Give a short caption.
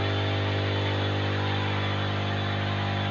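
Workshop machinery running with a steady, loud mechanical hum made of several fixed tones.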